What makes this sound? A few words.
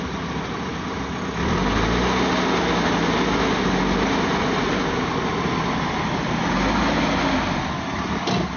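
backhoe loader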